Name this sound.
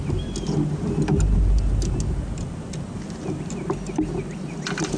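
kayak gear handling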